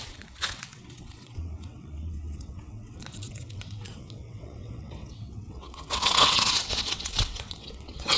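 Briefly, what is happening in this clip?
Crisp-fried rice-paper spring roll crackling and crunching. A run of separate sharp crunches comes first.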